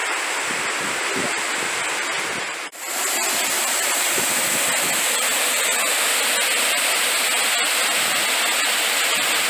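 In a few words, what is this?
waterfall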